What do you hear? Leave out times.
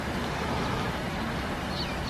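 Rail maintenance motor car's diesel engine running with a steady low rumble as it creeps along the track.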